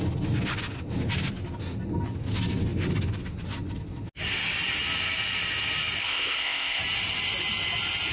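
A vise body part is sloshed and swished through a tub of liquid, with irregular splashing. About three and a half seconds in, this cuts to a motor-driven wire wheel brushing a cast metal vise part, a steady high hiss that cuts off suddenly near the end.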